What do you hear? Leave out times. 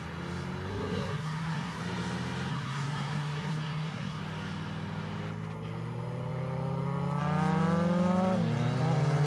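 Twin turbofan engines of a Boeing 767-300ER freighter taxiing at low thrust: a steady jet whine and rumble whose tones slide down and up as the aircraft moves past.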